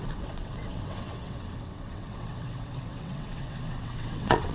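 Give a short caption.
Small fishing boat at sea with its outboard motor running steadily low, over wind and water noise, and a few scattered sharp knocks and clicks.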